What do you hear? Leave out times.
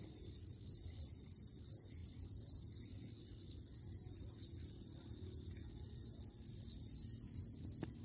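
Crickets trilling at night.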